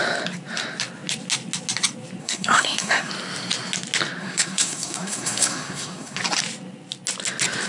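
Close-miked handling sounds of nitrile-gloved hands and a marking pencil: sharp, irregular clicks and crinkles, clustered near the end, with a faint steady hum underneath.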